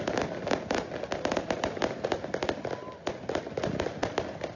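Aerial fireworks display going off in a rapid, continuous volley of sharp bangs and crackles, many reports a second.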